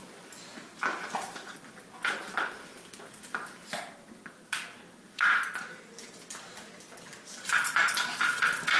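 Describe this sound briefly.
A capped juice bottle knocking and clattering on a hard floor as dogs paw and push it.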